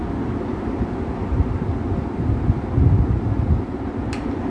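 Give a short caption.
A steady whir of room noise, like a running electric fan.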